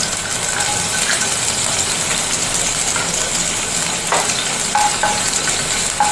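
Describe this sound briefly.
Chopped ginger and garlic sizzling in hot oil in a non-stick kadai.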